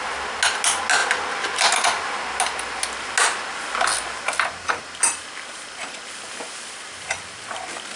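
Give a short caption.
Irregular metallic clicks and clinks of a small wrench working a car battery terminal nut.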